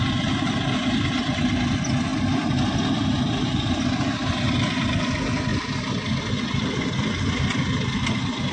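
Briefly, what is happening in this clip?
Tractor-driven groundnut thresher running steadily under load: the tractor engine and the thresher drum hum evenly as groundnut vines are fed in.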